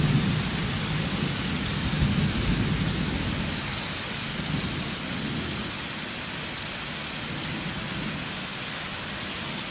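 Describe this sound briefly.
Heavy rain pouring steadily on pavement, with thunder.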